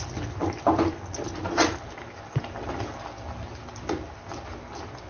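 Pot of pork braising in soy sauce and pineapple juice, simmering: faint bubbling with scattered small pops and a few sharper clicks. A spatula stirs through the pot.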